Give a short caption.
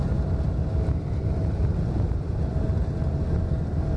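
Boeing 777-200LR jet engines at takeoff thrust, heard inside the cabin over the wing: a steady, loud, deep rumble with a thin steady whine above it, through the takeoff roll and liftoff.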